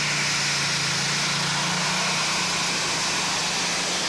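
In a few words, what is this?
tractor engine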